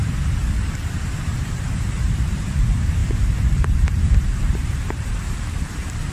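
Heavy rain and rushing floodwater, with a low, uneven rumble of wind on the microphone; the sound cuts off abruptly shortly before the end.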